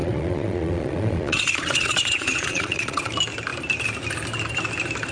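Shot glasses filled with coloured liquid toppling into one another in a domino chain, a rapid, continuous glassy clinking that starts suddenly about a second in. Before that, only a low steady hum.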